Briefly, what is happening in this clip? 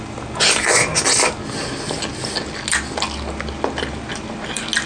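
Close-miked chewing of chicken in spicy tomato sauce: wet mouth sounds in a few short bursts.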